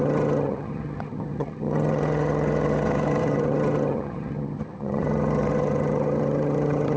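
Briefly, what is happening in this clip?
2024 Ford Mustang GT's 5.0-litre Coyote V8 exhaust while driving, the note rising in pitch through repeated pulls under acceleration.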